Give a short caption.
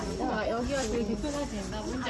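Crickets chirring steadily in a high, thin tone, under several people talking at once.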